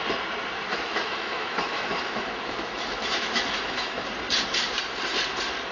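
Diesel locomotive rolling through the yard, its wheels clacking irregularly over rail joints and points over a steady rumble.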